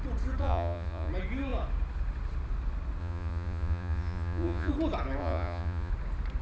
power station of art, Shanghai - Outside the museum
Outside the museum, Exhibition of the work of people talking on the phone sounds, Nearby boat traveling through the sound, Binaural recording, Zoom H6+ Soundman OKM II